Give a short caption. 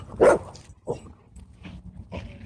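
Dogs chasing and tussling at play.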